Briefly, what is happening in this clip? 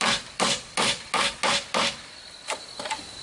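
Hammer driving nails into a wooden beam.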